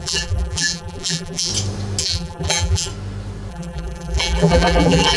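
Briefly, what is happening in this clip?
A metal knife and fork cutting cooked chicken on a plate.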